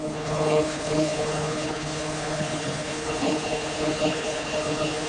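A motor-driven machine running steadily at a constant pitch, with a strong hiss over it.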